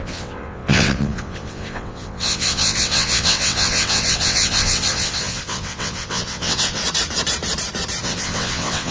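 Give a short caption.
A steel knife blade being sanded by hand with sandpaper, a rhythmic rasp of quick back-and-forth strokes in several runs with short pauses between them.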